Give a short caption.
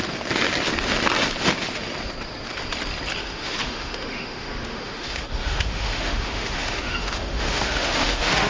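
Leafy longan branches rustling in bursts as fruit clusters are handled and picked off by hand.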